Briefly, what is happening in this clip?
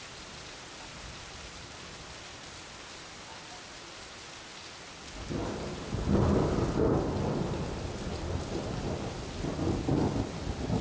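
Steady rain hissing.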